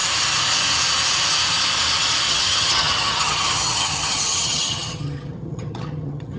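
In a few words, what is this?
angle grinder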